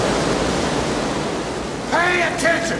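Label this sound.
film soundtrack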